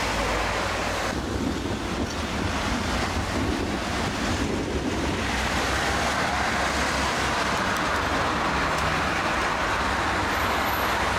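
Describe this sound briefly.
Steady city traffic noise, an even roar of passing road vehicles with a low rumble, with a few abrupt shifts in tone at the edits.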